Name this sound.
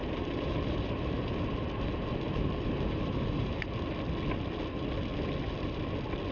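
wind noise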